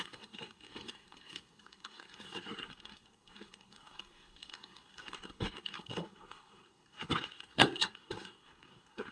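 Motorcycle luggage being handled and taken off by hand: bags rustling and crinkling, with scattered knocks and scrapes. The loudest knocks come around seven and a half seconds in.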